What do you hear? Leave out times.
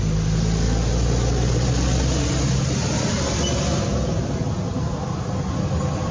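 A motor vehicle passing.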